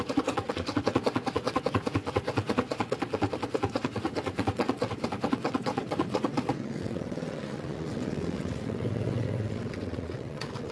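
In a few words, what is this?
knife chopping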